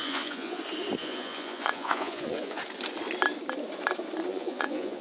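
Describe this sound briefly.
Many racing pigeons cooing together in their transport crates, a dense, steady chorus with scattered small clicks and knocks.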